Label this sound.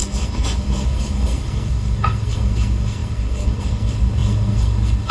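paintbrush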